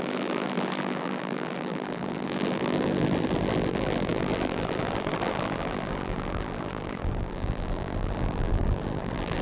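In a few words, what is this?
ocean waves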